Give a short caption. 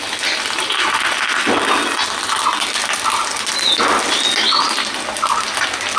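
Egg frying in ghee in a non-stick pan: steady crackling and spitting with frequent sharp pops.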